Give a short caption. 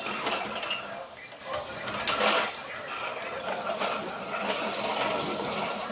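Metallic clinking and clattering from a steel hand pallet jack being wheeled over a concrete floor while cartons are handled, with a steady hum underneath.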